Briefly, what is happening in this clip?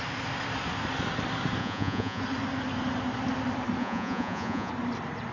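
Steady vehicle noise.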